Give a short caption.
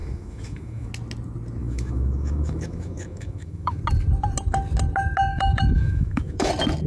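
A wooden pestle pounding in a small glass mortar: a few light clinks.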